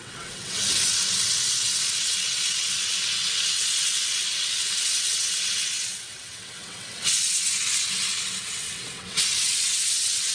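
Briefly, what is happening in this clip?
Narrow-gauge steam locomotive pulling away.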